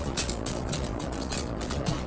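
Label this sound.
dog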